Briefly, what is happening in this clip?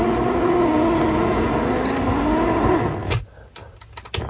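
Cabin noise of a 2014 Dodge Grand Caravan's 3.6-litre V6 and road hum while driving, the engine tone wavering a little in pitch.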